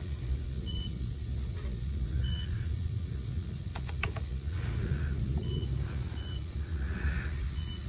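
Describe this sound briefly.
Short high beeps from the press brake's CNC touchscreen control as its keys are pressed.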